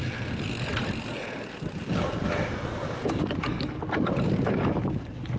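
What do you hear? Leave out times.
Cyclocross bike ridden fast over a bumpy grass course, heard from the bike: knobby tyres rumbling over turf and wind buffeting the microphone, with the bike rattling and knocking sharply over bumps several times.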